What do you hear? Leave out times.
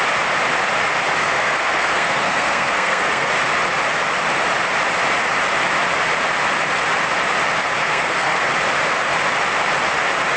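Heavy rain pouring onto wet paved ground: a steady, unbroken rush of splashing drops.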